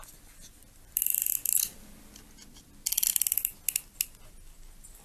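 Two short bursts of crisp crinkling and rasping, about a second in and again around two and a half seconds in, followed by a couple of brief clicks: a small yellow package being opened in the hands.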